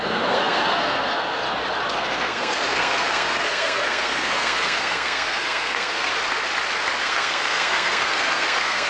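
Audience applause and laughter breaking out right after a joke's punchline, swelling within the first half-second and then holding steady and loud.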